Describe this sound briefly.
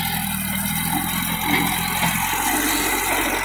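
Car engine of a homemade mini front loader running as the machine works and drives.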